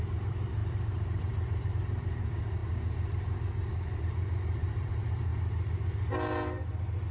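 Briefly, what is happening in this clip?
Norfolk Southern diesel-electric locomotives hauling a tank-car freight train, running past with a steady, loud low engine rumble.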